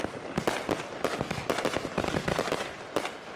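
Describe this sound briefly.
Aerial fireworks display.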